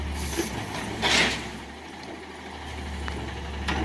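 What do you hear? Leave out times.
Garbage truck running, its engine a steady low rumble.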